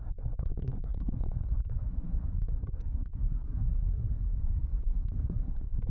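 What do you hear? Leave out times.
Deep, loud rumble of a wide-body jet airliner's engines.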